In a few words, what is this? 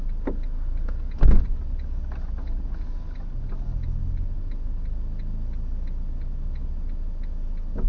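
car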